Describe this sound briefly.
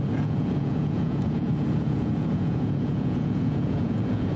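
Steady in-cabin noise of an Airbus A350-900 shortly after takeoff: its Rolls-Royce Trent XWB engines and the airflow make an even, low rumble.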